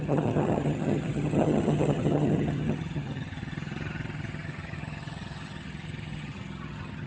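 A loud, rough rumbling noise for about three seconds, then a nearby engine idling steadily, with a sharp click near the end.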